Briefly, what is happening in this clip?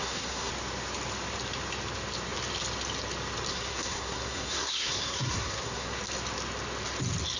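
Hands squeezing grated raw mango, the juice squelching and dripping into a steel bowl.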